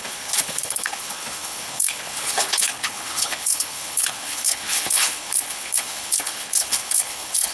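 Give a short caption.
Ratcheting wrench clicking as it backs out a long, already-loosened 12 mm coil pack bracket bolt.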